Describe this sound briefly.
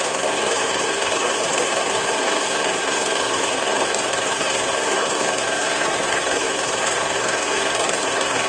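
Steady, unchanging hiss with a few faint steady hum tones and no distinct events: the background noise of an old film transfer.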